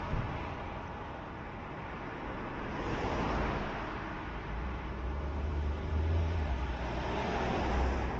Husener Str., Paderborn, Germany - Busy Street
Binaural recording 40min